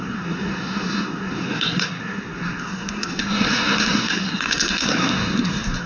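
Metal flashlight body being unscrewed and taken apart by hand: two sharp clicks, then a run of clicks, rattles and scraping as the tail cap comes off and the AAA battery holder slides out.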